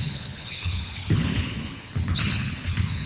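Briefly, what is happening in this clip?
Basketball being dribbled on a wooden gym floor, a run of irregular thuds, with players' feet moving on the court and voices calling out.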